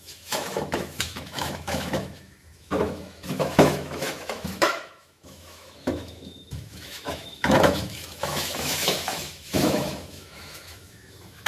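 Plastic jars and kitchen containers being handled on a counter: groups of knocks, rattles and scrapes with short pauses between.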